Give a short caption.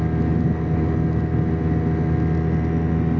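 Vespa PX 125's single-cylinder two-stroke engine running under way as the scooter rides along.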